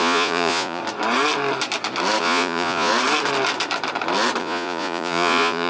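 A performance car's engine revved hard over and over, about once a second, each rev climbing in pitch and dropping back, with sharp crackles between the revs.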